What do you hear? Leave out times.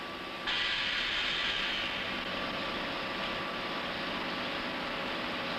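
Vertical broaching machine running.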